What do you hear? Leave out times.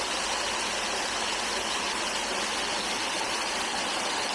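Flowing water.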